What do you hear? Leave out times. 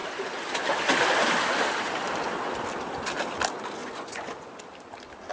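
Seawater lapping and trickling at a rocky shore and slipway.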